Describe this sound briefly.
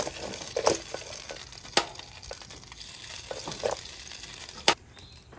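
A metal ladle pouring gravy over fries in a stainless steel mixing bowl, clinking against the bowl a few times.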